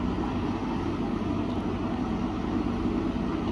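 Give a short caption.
Diesel engines of backhoe loaders and dump trucks running together in a steady, continuous drone as the backhoes dig and load soil.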